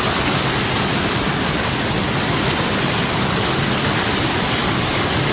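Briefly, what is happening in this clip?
Whitewater river rapids rushing over boulders: a steady, unbroken wash of water noise.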